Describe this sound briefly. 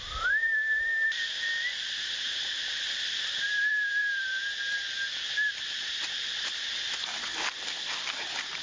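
A person whistling through pursed lips.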